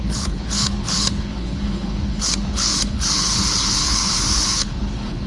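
Colibri II battery-powered surgical drill boring a screw hole into a dog's tarsal bone. It runs in several short bursts, then one longer run of nearly two seconds.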